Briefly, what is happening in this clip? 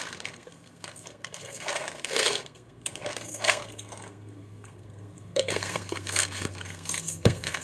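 Pill bottles and a blister pack handled on a hard countertop: foil and plastic crinkling as capsules are pressed out, and bottles clicking and being set down, in bursts with quieter pauses between.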